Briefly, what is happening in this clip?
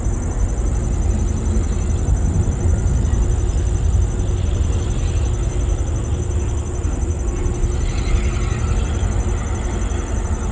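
Steady, high-pitched trilling chorus of crickets, over a low rumble from an EMD GP9R diesel locomotive creeping toward the listener at a distance.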